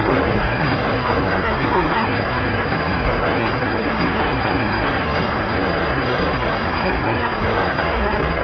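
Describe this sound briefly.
Easy Star 2 RC plane's electric motor and propeller spooling up.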